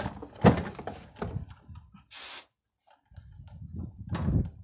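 Irregular knocks and clunks of tools and equipment being handled, with a short burst of hiss about two seconds in.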